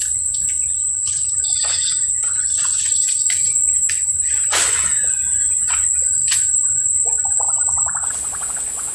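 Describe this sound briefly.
Outdoor swamp ambience: a steady high-pitched insect drone with a few short bird chirps, over a constant low rumble and scattered clicks.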